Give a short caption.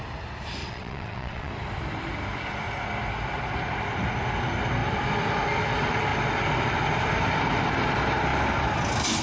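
Diesel semi-trucks pulling through a junction one after another, engines running and tyres rolling, the noise swelling as each one passes. A few sharp clanks from the rigs come through.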